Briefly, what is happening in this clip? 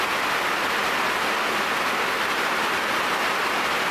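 Steady rain falling on a car, heard from inside the cabin as an even hiss of drops on the roof and glass, growing slightly heavier over the stretch.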